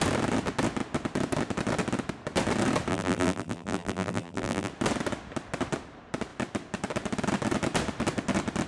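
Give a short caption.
A daytime fireworks barrage: firecracker bangs going off in a rapid, near-continuous volley.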